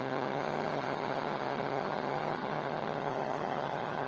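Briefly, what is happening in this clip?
Yanmar YH850 rice combine harvester running steadily while cutting standing rice: its 85-horsepower diesel engine and harvesting machinery make a constant drone with a steady hum.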